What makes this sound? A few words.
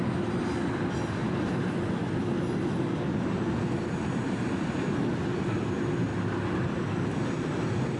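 train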